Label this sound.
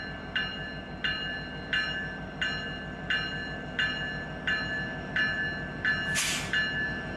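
crossing bell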